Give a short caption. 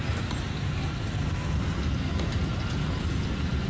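Street-food cooking sounds: scattered sharp clinks of metal cooking utensils, with frying, over a steady low rumble.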